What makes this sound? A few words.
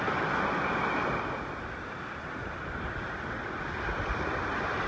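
ocean waves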